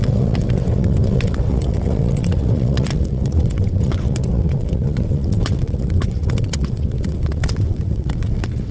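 Open fire burning: a steady low rumble of flames with frequent irregular sharp crackles and pops.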